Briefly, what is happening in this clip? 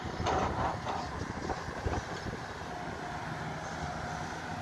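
Kobelco SK220 crawler excavator working a hillside cut: its diesel engine runs steadily under load, with irregular clunks and knocks as the bucket digs into and dumps rocky soil.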